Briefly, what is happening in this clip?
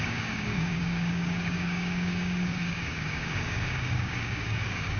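Car engine and wind rush at highway speed, picked up by a camera mounted on the outside of the car.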